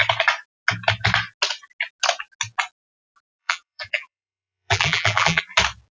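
Computer keyboard typing in quick bursts of keystrokes, with short pauses between the bursts and a denser run of keys near the end.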